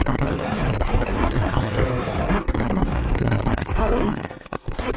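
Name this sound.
wind noise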